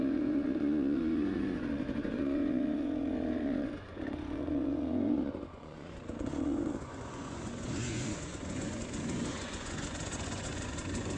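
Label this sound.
dirt bike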